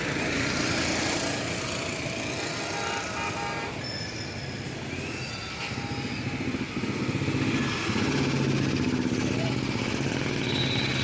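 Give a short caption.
Motor vehicle engines running.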